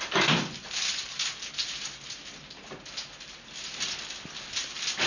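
Light rattling and rustling of someone moving about a small room: the bead strands of a string curtain being brushed and a towel being handled, in a run of short scuffs and rattles.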